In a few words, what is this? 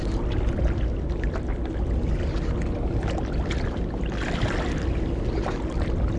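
water waves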